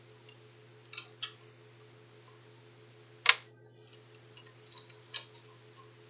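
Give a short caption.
Scattered plastic clicks, taps and clatter of a laptop being taken apart by hand, as its bottom case comes off and the motherboard is lifted out.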